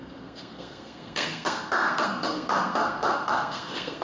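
Brief hand clapping, about a dozen sharp, evenly paced claps at roughly four a second, starting about one and a half seconds in.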